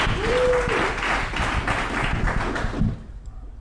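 Small studio audience applauding, the clapping dying away after about three seconds.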